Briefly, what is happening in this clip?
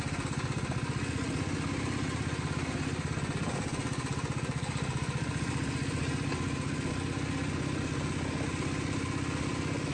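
Motorcycle engine running steadily while riding, its pitch dipping and rising a little as the rider works the throttle.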